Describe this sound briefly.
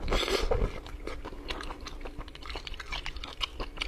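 Close-miked eating of braised beef bone marrow: irregular wet chewing, biting and mouth smacks.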